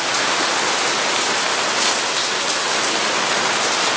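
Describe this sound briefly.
Steady light rain, an even hiss with scattered faint ticks of drops.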